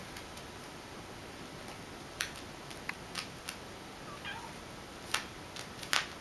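Kitten playing with a ball of yarn on carpet: scattered light clicks and scuffs, the loudest a little past four and a half and five and a half seconds in, and a faint short mew with falling pitch about four seconds in.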